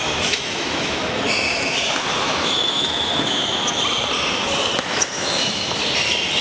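Echoing sports-hall ambience: badminton shoes squeaking on a wooden gym floor in short high-pitched chirps, over background voices, with one sharp smack about four and a half seconds in.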